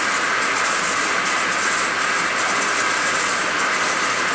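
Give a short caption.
Engine lathe running steadily while a high-speed steel tool turns an eccentric diameter on a weld-repaired vibrator shaft: an even mechanical noise with a hiss that does not change.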